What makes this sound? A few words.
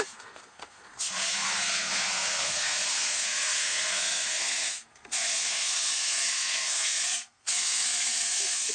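fire extinguisher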